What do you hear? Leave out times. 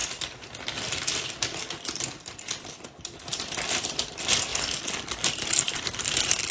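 Small tarot tiles being shuffled by hand, a dense run of rapid clicking and clattering as the tiles knock against each other.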